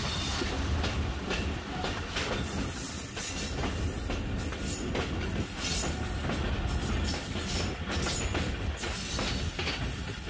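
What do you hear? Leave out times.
Passenger train running, heard from on board: a steady low rumble of the carriage with the wheels clattering over the rail joints.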